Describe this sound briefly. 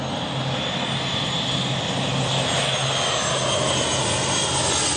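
Avro RJ85 with its four Honeywell LF507 turbofans passing low overhead on final approach with the gear down.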